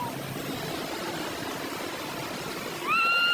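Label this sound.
cat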